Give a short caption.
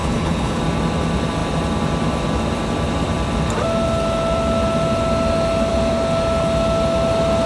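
Steady high-pitched whine from a DIY CoreXY 3D printer's stepper motors and drivers.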